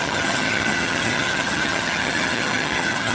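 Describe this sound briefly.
A train passes close by on the Russian main line.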